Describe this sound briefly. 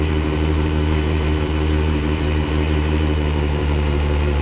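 Paramotor engine and propeller running steadily in flight.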